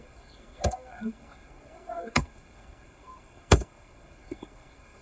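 Three single keystrokes on a computer keyboard, about a second and a half apart, in near silence.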